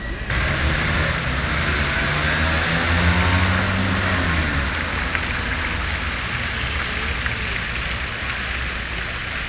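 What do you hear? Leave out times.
Low outdoor rumble of distant traffic.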